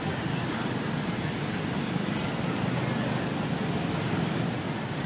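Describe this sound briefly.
Steady outdoor background noise, a low din like distant road traffic.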